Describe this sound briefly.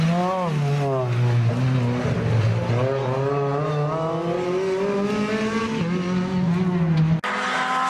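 Renault Clio race cars' engines revving hard through a slalom, the pitch climbing and dropping over and over as the drivers accelerate and lift between cones. Several runs are cut together.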